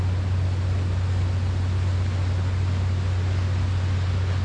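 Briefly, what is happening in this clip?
Steady low drone of the 1997 Albin 34's inboard engine running under way, with the rush of water and wind along the hull.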